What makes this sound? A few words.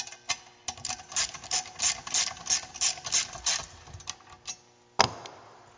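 ratchet wrench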